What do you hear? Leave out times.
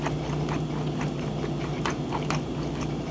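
A person chewing a bite of seared bigeye tuna (tataki), with soft, scattered wet mouth clicks over a steady low hum.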